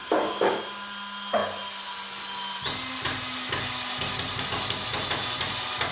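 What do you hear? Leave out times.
Cordless drill running in one long stretch into a wooden frame board, its motor whine steady.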